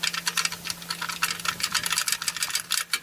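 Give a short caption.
Nuts being spun finger-tight onto the bolts of a steel mounting bracket.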